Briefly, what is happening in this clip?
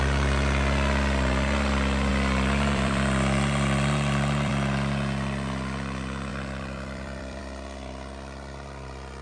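Case IH tractor's diesel engine running steadily while pulling a reversible mounted plough.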